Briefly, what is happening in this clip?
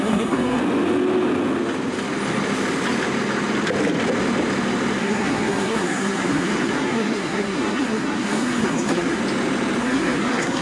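Condor refuse truck's engine running steadily while its McNeilus Autoreach automated side arm grabs, lifts and dumps wheeled garbage carts.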